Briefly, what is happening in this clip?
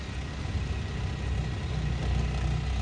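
Car engine running and road noise heard from inside the cabin while the car moves slowly: a steady low hum that shifts a little in pitch.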